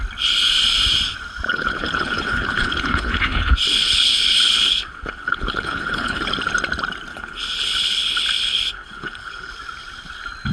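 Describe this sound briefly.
Scuba diver breathing through a regulator underwater.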